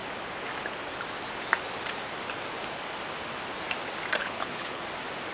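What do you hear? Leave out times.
Steady hiss of a trail camera's microphone with a thin high whine, broken by a few soft clicks.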